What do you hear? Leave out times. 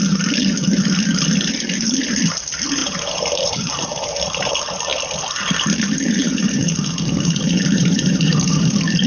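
Kitchen mixer tap running steadily into the sink, the water splashing as tomato seed is rinsed clean of pulp under it.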